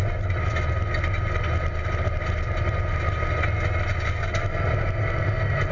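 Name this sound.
car engine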